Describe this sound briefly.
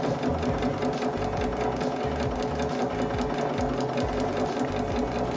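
Electric sewing machine stitching steadily forward through fabric and a paper foundation: a steady motor hum with rapid, even needle ticks.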